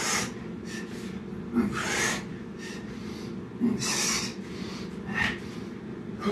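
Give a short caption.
A man breathing hard from exercise: about five loud, rushing breaths.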